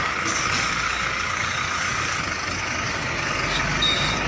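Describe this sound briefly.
Hino container truck's diesel engine running as the rig manoeuvres.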